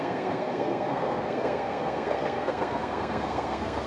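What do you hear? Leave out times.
Steam train hauled by the Bulleid Battle of Britain class light Pacific 34067 Tangmere passing at speed.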